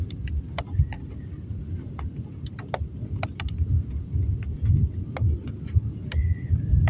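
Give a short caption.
Outdoor night ambience during a storm: an uneven low rumble that rises and falls, with scattered sharp ticks and clicks, a few short high chirps and a faint steady high tone.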